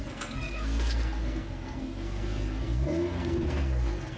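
Engine of a small Suzuki off-road 4x4 revving hard under load as it climbs a steep sandy bank. The revs surge and then drop away again about three seconds in.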